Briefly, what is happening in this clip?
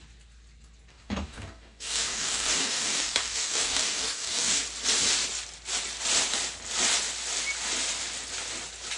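Food sizzling in a frying pan, with a few sharp knocks of a utensil against the pan.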